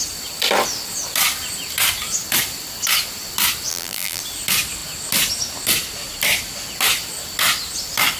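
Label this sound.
hoe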